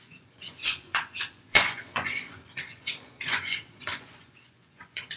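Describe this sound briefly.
A deck of tarot cards being shuffled by hand.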